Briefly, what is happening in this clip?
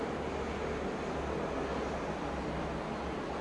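Steady low rumbling noise with a faint hum, unchanging throughout.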